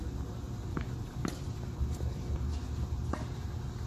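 A few short, sharp knocks of a tennis ball on the hard court, a clear one about one and a half seconds in and another a little after three seconds, over a steady low rumble.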